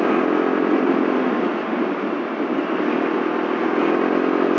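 Yamaha Mio Soul scooter riding along in traffic: a steady engine drone mixed with road and rushing-air noise, with no sudden events.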